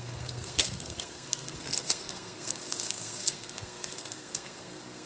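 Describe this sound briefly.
Plastic bag crinkling in irregular crackles as a replacement laptop LCD panel is handled and slid out of its blue bag, over a steady low hum.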